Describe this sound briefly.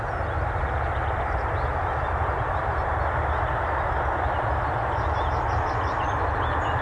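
Jet aircraft engines heard from the ground, a steady rushing noise that grows slowly louder as the aircraft approaches. Faint, short high chirps come and go over it.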